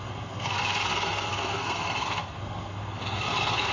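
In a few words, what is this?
wood lathe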